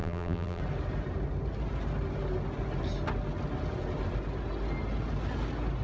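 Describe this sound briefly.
Steady low vehicle rumble.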